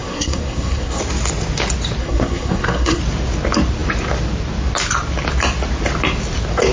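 A person chewing a soft, icing-covered cinnamon roll close to the microphone: irregular smacking clicks of the mouth working the bread and icing.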